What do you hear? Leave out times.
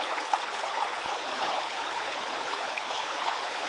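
Shallow stream running steadily over stones and gravel, with a few short knocks and splashes.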